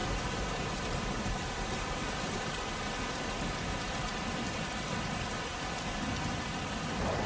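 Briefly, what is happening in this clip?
Small waterfall on a stream pouring over rocks: a steady rush and splash of water with a deep rumble.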